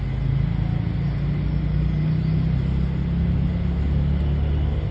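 Low rumble of a motor vehicle's engine, swelling and then easing off near the end.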